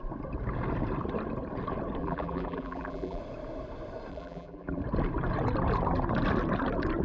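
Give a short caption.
Scuba diver breathing through a regulator underwater.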